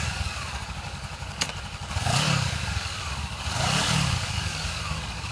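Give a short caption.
Honda CBR500R's 471 cc parallel-twin engine idling.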